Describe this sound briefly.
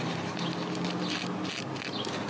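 Cardboard packing being cut with a utility knife and pulled off a folded golf push cart's frame: irregular crackling and scraping with scattered sharp clicks.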